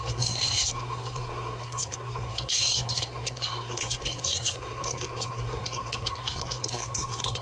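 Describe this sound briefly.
Fingers scratching and picking at a burnt subwoofer voice coil, working loose its old magnet-wire winding.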